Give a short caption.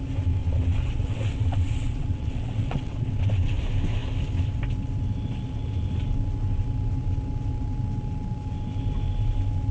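Passenger train running, heard from inside the carriage: a steady low rumble with a constant hum and a few sharp clicks here and there.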